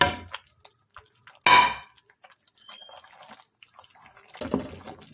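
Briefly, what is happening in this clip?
Two ringing knocks against a metal cooking pot.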